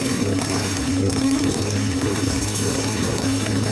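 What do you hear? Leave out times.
Two drag-racing motorcycles, one of them turbocharged, idling at the starting line: a loud, steady engine drone with no big revs.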